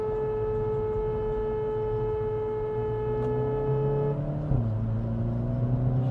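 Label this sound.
car horn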